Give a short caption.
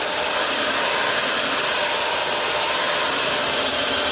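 Power tools grinding a steel dagger blade in several edited passes.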